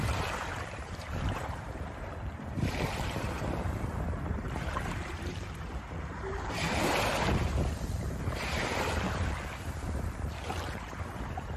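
Small waves washing in over a shallow bed of pebbles and shell fragments, coming in repeated surges, the biggest about six and a half seconds in. Wind rumbles on the microphone underneath.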